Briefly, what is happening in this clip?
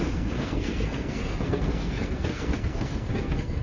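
Indian Railways express passenger coach running at speed, heard from on board: a steady rumble and rattle of wheels over the track.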